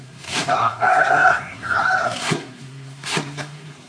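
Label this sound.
cleaver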